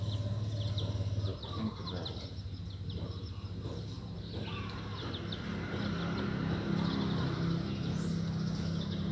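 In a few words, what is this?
birds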